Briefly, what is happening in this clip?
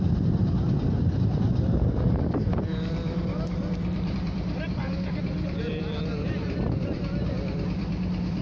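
Wooden river boat's engine running steadily under way.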